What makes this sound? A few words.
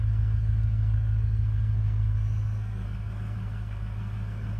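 diesel engine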